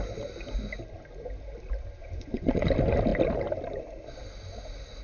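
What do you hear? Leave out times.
A scuba diver breathing through a regulator underwater, about seven slow breaths: each exhale is a loud gurgling rush of bubbles and each inhale is a high hiss from the regulator.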